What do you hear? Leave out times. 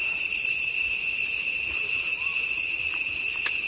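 Forest insects, such as crickets or cicadas, trilling as one steady, high-pitched, unbroken drone.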